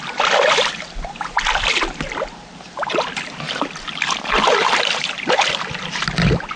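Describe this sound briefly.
A hooked fish thrashing at the surface in shallow water as it is reeled in, in several irregular bursts of splashing.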